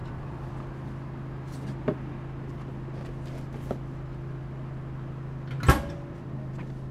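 Parcel-locker compartment door pushed shut with one sharp, loud clack near the end, after two light knocks as the parcel is handled. A steady low hum runs underneath.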